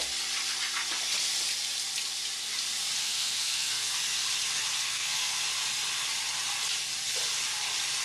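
Bathroom sink faucet running, turned on abruptly and then pouring steadily, while cupped hands splash water over a freshly shaved head to rinse off the shave lotion.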